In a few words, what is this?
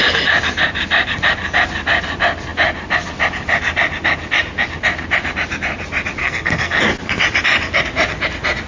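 dog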